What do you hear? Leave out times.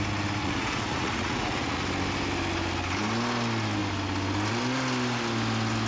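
Diesel super stock pulling tractor's engine running loud and smoking heavily after its first start of the season.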